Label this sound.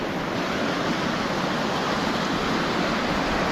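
water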